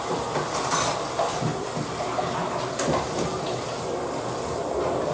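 Steady room noise with a few light clicks and knocks, the loudest about a second in.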